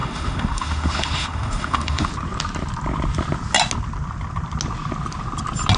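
Metal spoon clinking and scraping against the inside of an open tin can, several separate sharp clinks over a faint steady background.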